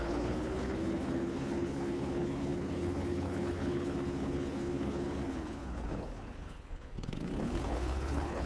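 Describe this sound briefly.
Paramotor engine and propeller on the pilot's back.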